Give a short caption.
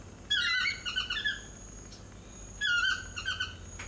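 Yellow-throated toucan calling.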